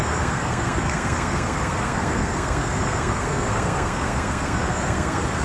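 Steady outdoor background noise with a low rumble and a faint high hiss; no birdsong stands out.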